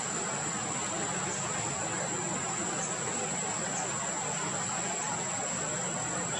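Steady outdoor ambience: an even hiss under a continuous high-pitched insect drone, with a few faint short chirps.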